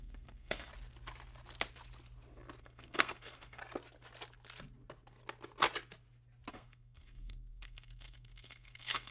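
Plastic and foil wrapping crinkling and tearing as a sealed trading card box and its packs are opened by hand: irregular crackles with a few sharper snaps.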